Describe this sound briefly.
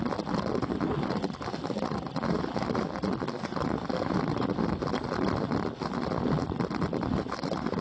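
Wind rushing over the microphone of a camera riding on a road bike during a fast descent, mixed with tyre noise on rough asphalt and small knocks and rattles from bumps in the road.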